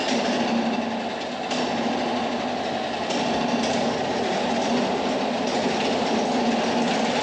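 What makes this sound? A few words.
buggy engine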